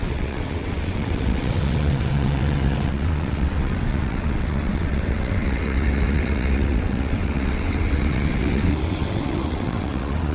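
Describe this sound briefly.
Steady roadside noise of heavy highway traffic rumbling past.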